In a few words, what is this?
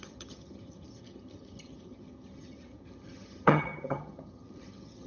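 bottle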